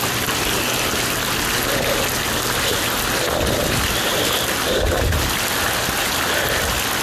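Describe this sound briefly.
Heavy rain falling steadily on a flooded street, with runoff water running across the pavement; a few soft low thumps come and go.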